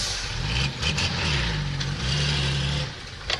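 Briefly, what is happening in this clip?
Diesel engines of a six-wheel dump truck and a Kubota tractor running and revving up and down several times while the truck, stuck in soft mud, tips its load of dirt. A few brief knocks come through the engine noise.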